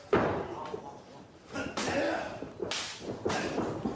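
Sharp smacks of pro wrestling impacts, strikes or a body hitting the ring canvas. The first and loudest comes about a third of a second in, another about three seconds in, with shouting voices between them.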